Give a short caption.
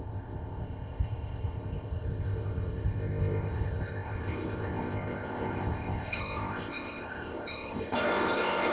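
Diesel freight train passing: the locomotive's air horn sounds four blasts of several tones at once.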